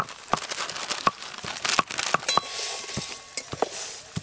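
Dry vermicelli poured into a metal wok and stirred with a wooden spatula: a quick, irregular run of sharp crackles and clicks over a light hiss.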